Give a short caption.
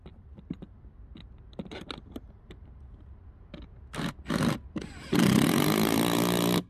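Aerosol spray can hissing in repeated bursts.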